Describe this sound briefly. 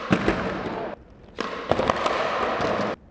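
Skateboard on omni-directional wheels rolling over a concrete floor: a dense, crackling clatter from the wheels' small rollers, with a few sharp knocks.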